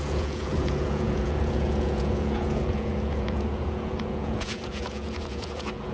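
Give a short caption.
Water hose spraying up into the fins of a refrigeration rack's air-cooled condenser coil and splashing back down, over a steady machinery hum. The coil is being rinsed of fine dust and is so deteriorated that chemical cleaner can't be used.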